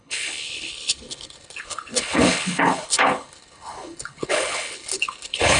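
Water flicked by hand onto the hot inner walls of a clay tandoor, hissing as it turns to steam, with a few sharp splashes in the middle of the stretch.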